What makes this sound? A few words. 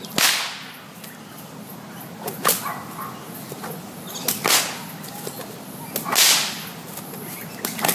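whip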